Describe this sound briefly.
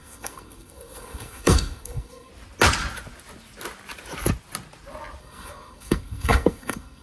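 Axe chopping firewood.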